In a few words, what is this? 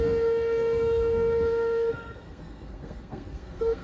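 train whistle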